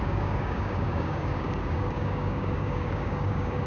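Steady low rumble of night-time city ambience, with a faint steady hum running through it.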